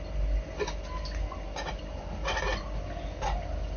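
A metal fork raking through steamed vermicelli in a terracotta dish to separate the strands, with a few light scattered clicks and scrapes as it touches the dish.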